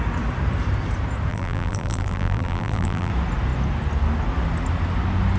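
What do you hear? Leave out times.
Wind rumbling on the microphone over a steady hiss.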